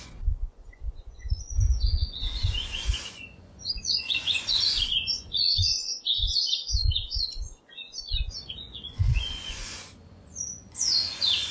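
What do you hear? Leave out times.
Small birds chirping continuously, over repeated short scrapes of a small metal trowel dragged and dug through sand, about a dozen strokes.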